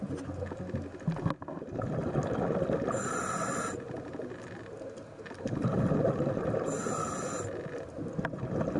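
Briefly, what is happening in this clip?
Scuba diver breathing through a regulator underwater.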